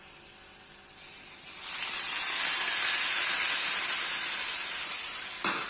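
Hot ghee with fried cashews and raisins sizzling as it is poured into milk payasam, the tempering for the pudding. The sizzle swells about a second in, peaks midway and fades, and two sharp metal clicks come near the end.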